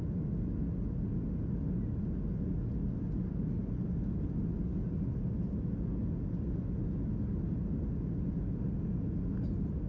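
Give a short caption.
Steady low rumble inside the cabin of a Boeing 737-800 in flight: its CFM56-7B jet engines and the airflow over the fuselage.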